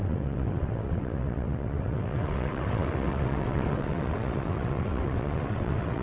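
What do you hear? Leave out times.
Ocean surf breaking and washing up the sand.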